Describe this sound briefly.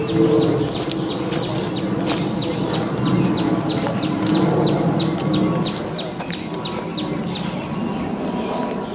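Footsteps crunching on a dry, leaf-littered dirt trail through scrub, in an irregular run of short crackles.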